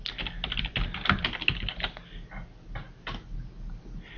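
Typing on a computer keyboard: a quick run of key clicks for about two seconds, then a few scattered single clicks.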